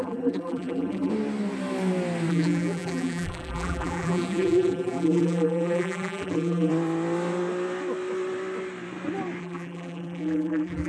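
Racing sidecar outfit's motorcycle engine passing close: the revs fall off as it slows, dropping low about three and a half seconds in, then climb as it accelerates away and hold a steady note as it recedes.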